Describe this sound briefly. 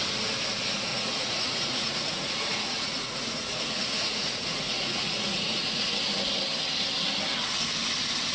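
Band sawmill running, its blade ripping lengthwise through a log: a steady, loud hiss of the cut over the hum of the machine.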